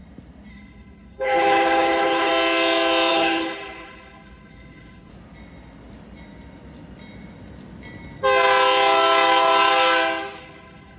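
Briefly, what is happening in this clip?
Nathan K3LA three-chime air horn on a BNSF diesel locomotive sounding the grade-crossing signal: long, long, short, long.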